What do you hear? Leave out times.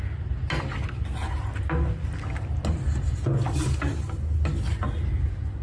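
Wooden spatula stirring thin tomato rasam in a stainless steel kadai, with irregular scrapes and knocks against the pan.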